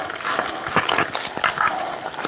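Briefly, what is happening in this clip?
A utensil stirring thick sauce in a stainless steel saucepan, clinking and scraping against the pot's sides in quick, uneven taps, with a few louder knocks against the metal.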